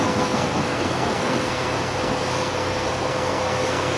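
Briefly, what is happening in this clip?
Truck-mounted borewell drilling rig running steadily while it drills, a loud constant mechanical drone with a steady high hum, as water and cuttings are flushed out of the borehole.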